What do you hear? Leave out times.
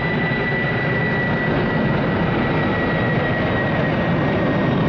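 Four Pratt & Whitney PW4000 turbofans of a Boeing 747-400 Dreamlifter running at high power for takeoff.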